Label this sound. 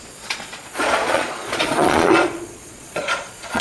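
clatter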